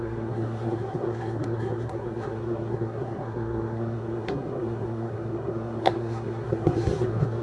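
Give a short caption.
One-handed bar clamps being set and squeezed onto a glued box: scattered sharp clicks.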